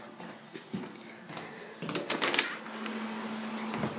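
Rustling and clicking handling noise of a handheld camera being carried, with a quick cluster of sharp clicks and rustles about halfway through, followed by a faint steady hum.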